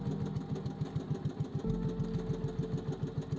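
Outrigger fishing boat's engine running with an even beat of about eight pulses a second.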